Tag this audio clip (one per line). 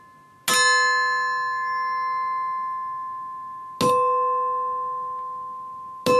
Armour
Blacksmith
Blade
Chopping
Cut
Cutlery
Ding
Draw
Drop
Fantasy
Fight
Floor
Hit
Kitchen
Knife
Knight
Knives
Medieval
Metal
Rip
Scrape
Sharpen
Sharpening
Slash
Stab
Sword
Swords
Swordsman
Twang
Weapon